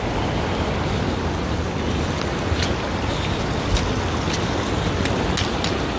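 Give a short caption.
The Langtang River rushing steadily past the bank, an even water noise.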